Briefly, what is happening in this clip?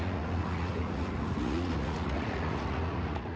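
Several hobby stock race cars running laps on a dirt oval. The engine noise is loud and continuous, and it swells and falls in pitch several times as cars pass close by.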